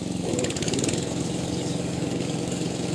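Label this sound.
motor; dog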